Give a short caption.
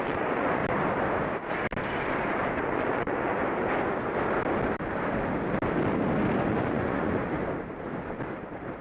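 Wind rushing over a head-mounted camera's microphone while skiing downhill, mixed with skis scraping over packed snow.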